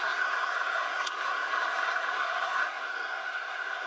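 Steady mechanical roar like a running blower or burner, dropping a little in level about three seconds in.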